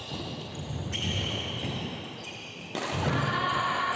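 Badminton rally in an echoing sports hall: racket hits on the shuttlecock and players' footfalls on the court. Over them run sustained high tones that shift abruptly every second or two, with a sharp jump in loudness about three seconds in.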